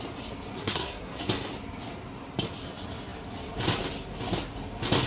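Eggs frying in hot oil in an iron wok, a steady sizzle, with a steel ladle knocking and scraping against the wok several times.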